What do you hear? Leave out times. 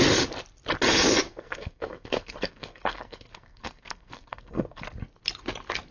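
Close-miked eating: crisp crunching bites into a fried cutlet and wet chewing.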